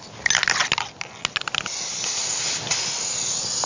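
Aerosol can of Krylon 1311 matte clear finish spraying onto a plastic duck decoy: a steady hiss that starts about two seconds in. Before it come a few short clicks and rattles from the can in hand.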